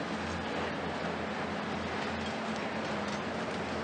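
Heavy demolition excavators' diesel engines running with a steady low hum, under a constant rattling, crunching noise of demolition work on the building.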